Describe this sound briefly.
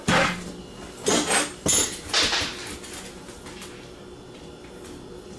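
Porcelain floor tiles clinking and scraping as they are lifted off the subfloor and handled, with irregular sharp knocks and several longer scrapes.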